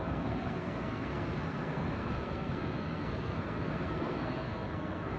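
Steady noise of a helicopter's engine and rotor heard from inside the cabin, with faint steady whining tones over it.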